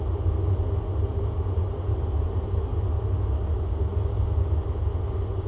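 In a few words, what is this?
turboprop engine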